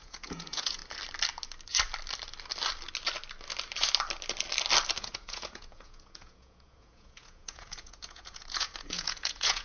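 Shiny plastic wrappers of Panini Prizm basketball retail card packs crinkling and tearing as they are ripped open by hand, with cards handled in between. The crackling eases off briefly about six seconds in, then picks up again.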